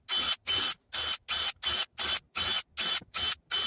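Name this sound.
cordless drill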